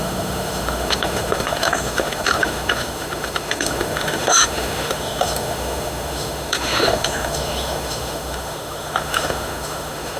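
Spoon stirring and folding thick glue-and-saline slime in a glass bowl: faint, irregular clicks and taps of the spoon against the glass and the sticky mass.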